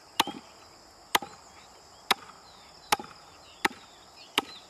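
Axe chopping through a rack of lamb ribs, bone and meat, into a wooden chopping stump: six sharp chops, a little under a second apart.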